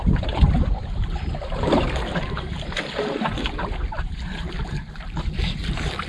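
Water lapping and trickling against the hull of an East Cape Vantage flats skiff, with irregular small splashes and wind buffeting the microphone as a low rumble.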